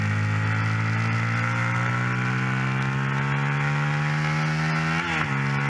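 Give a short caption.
Suzuki SV 650's V-twin engine at high revs under race acceleration, heard on board: a long rising pull in one gear.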